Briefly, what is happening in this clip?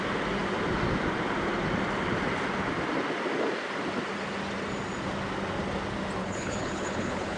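Steady urban road traffic noise.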